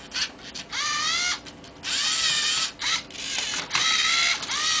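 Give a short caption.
Lego Mindstorms NXT servo motors whining through their gears as the robot turns and flips a Rubik's Cube.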